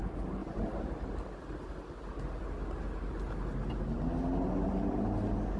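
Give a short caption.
Street traffic.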